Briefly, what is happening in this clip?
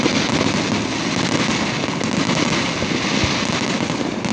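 Fireworks display: a dense run of pops and bangs from bursting shells.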